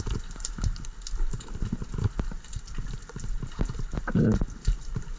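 Underwater sound picked up by a camera in a waterproof housing: steady irregular crackling clicks with low thumps and rushes of moving water, and a stronger rumbling surge about four seconds in.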